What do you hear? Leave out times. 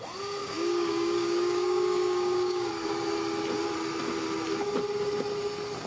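Small electric motors of an RC model excavator whining in stretches as it drives its tracks and works its arm, stopping and restarting several times, the pitch shifting a little as the load changes.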